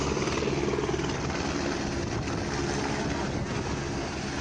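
A single-engine helicopter running on the ground with its main rotor turning: a loud, steady turbine and rotor-blade noise.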